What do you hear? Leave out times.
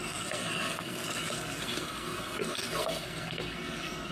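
Chicken pieces sizzling in a metal pot as a wooden spatula stirs them, with sharp clacks whenever the spatula hits the pot.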